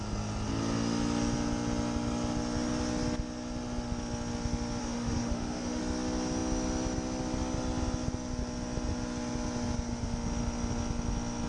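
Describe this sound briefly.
Yamaha Bruin 350 ATV's single-cylinder four-stroke engine running under way at a steady pace.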